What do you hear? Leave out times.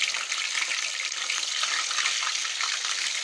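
Fish steaks frying in hot oil in a kadai.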